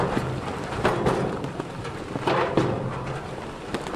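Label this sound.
rocks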